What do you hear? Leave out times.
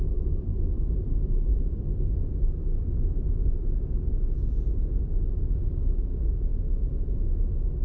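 Steady low rumble of a car's engine and tyres heard from inside the cabin while driving.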